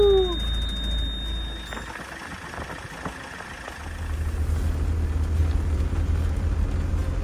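A motorhome's engine running just after being started for the first time since autumn, a steady low rumble that grows louder about four seconds in. A short, loud falling cry sounds right at the start, and a steady high tone stops about one and a half seconds in.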